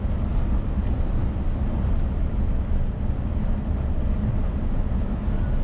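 Steady drone of a Scania S500 truck cruising on the highway, heard inside the cab: a low engine rumble under an even road noise.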